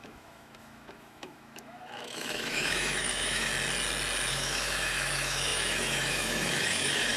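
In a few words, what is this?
car polisher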